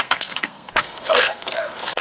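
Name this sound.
clicks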